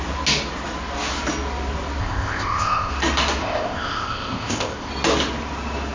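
Adjustable wrench clicking against the chrome fittings of a toilet flush valve as a nut is loosened: three sharp metallic clicks a couple of seconds apart, over a faint steady low hum.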